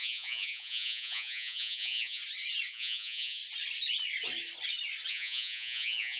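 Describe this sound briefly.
Budgerigars chattering and warbling without a break: a dense stream of rapid, high-pitched chirps at an even level.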